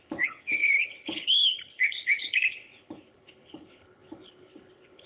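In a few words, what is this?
bird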